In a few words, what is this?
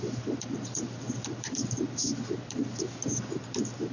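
knitting needles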